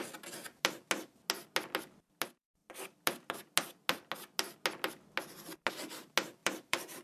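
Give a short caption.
Chalk writing on a board: a rapid, irregular run of short scratchy strokes, with two brief pauses.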